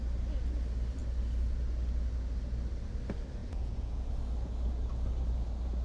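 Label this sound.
train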